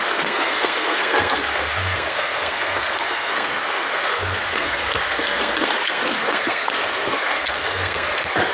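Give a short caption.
Close-miked mouth sounds of eating saucy masala chicken wings: wet lip smacks, sucking and chewing, heard as scattered sharp clicks over a steady hiss.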